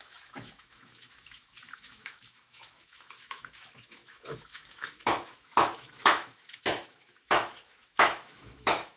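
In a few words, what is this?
pig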